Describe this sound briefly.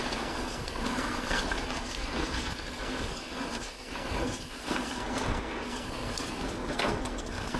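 Mountain bike riding fast down a dirt trail: tyres rolling over dirt, with the bike rattling and knocking over bumps and a ratchet-like ticking from the freehub.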